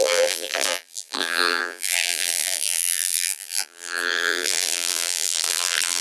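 Masking tape being peeled off the edges of a sheet of watercolour paper, in several ripping pulls, the loudest and longest from about four seconds in. As usual with cellulose paper, the tape tears up the paper's surface as it comes away.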